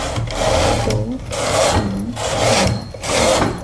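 Domestic flat-bed knitting machine carriage pushed back and forth across the needle bed, knitting plain rows of stockinette: a rasping slide on each pass, repeated several times with short pauses between strokes.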